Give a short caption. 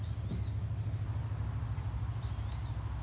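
A steady high-pitched chorus of insects, typical of crickets, over a low steady rumble.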